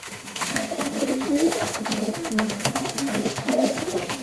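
Homing pigeons cooing, several overlapping voices starting about half a second in, with scattered light clicks of beaks pecking at grit.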